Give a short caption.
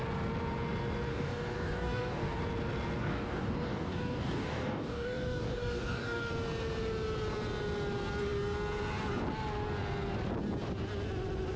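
Honda CBR600's inline-four engine at high revs under racing load, with wind noise throughout.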